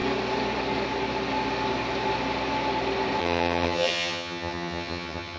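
Heavy lorry running with a steady droning whine while its tipping bed is raised. The whine stops about four seconds in with a short hiss of released air, and another hiss comes near the end.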